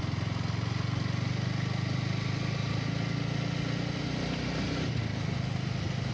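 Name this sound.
motorcycle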